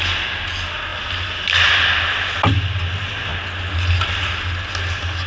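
Ice hockey play heard from the goalie's position. About one and a half seconds in there is a sudden scrape that fades over half a second, and a second later a single sharp knock, over a steady low hum.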